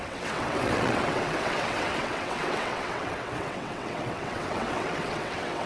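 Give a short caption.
Surf from a laid-in ambience mix.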